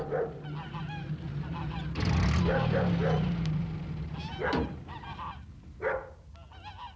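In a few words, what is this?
goose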